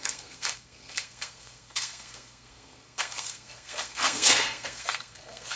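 Irregular clinks, scrapes and rustles of metal parts and tools being handled in a machine shop, loudest in a longer clatter about four and a half seconds in, over a faint steady hum.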